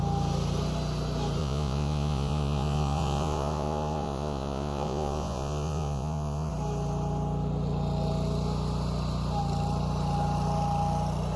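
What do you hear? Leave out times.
Walk-behind tracked stump grinder's gas engine running steadily at working speed, its cutter wheel grinding through the soil and roots of a flower bed. The level rises and falls a little as the load changes.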